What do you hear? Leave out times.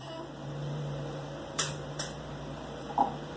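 Steady low background hum, broken by about five short, sharp clicks and knocks.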